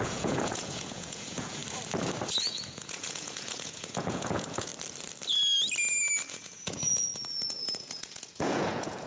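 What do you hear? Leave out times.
Ground fireworks fountains spraying sparks with a dense crackling hiss and many sharp pops. Later come short high whistles that fall in pitch, and a few single loud cracks.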